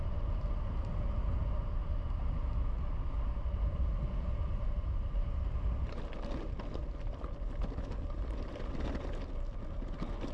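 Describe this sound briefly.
Gravel bike in motion: wind rushing over the microphone over steady tyre noise.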